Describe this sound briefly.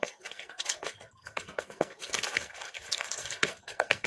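A spoon stirring a thick, wet bait mix in a plastic bowl: quick, irregular scraping and clicking strokes against the bowl.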